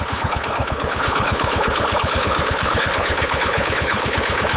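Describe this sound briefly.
16 hp Kohler Command engine of a 1997 Simplicity Coronet riding mower running just after a cold start.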